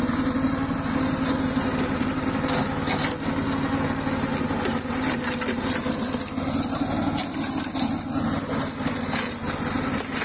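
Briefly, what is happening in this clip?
Swaraj mini tractor's diesel engine running steadily under load while its rear-mounted chain slasher spins, cutting through tall weeds. The engine note wavers a little in pitch as the load changes.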